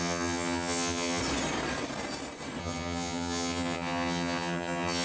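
V/Line VLocity diesel multiple unit passing close by: steady rumble of wheels running over the rails, with a thin high-pitched wheel squeal that fades out about halfway through.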